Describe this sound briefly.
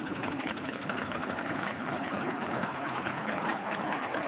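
Live steam miniature model of a 57 class steam locomotive pulling a ride-on train, running along the track with its exhaust chuffing and wheels clattering on the rails.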